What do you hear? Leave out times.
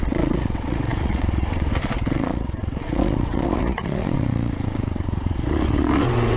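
Dirt bike engine ridden off-road, its revs rising and falling with the throttle.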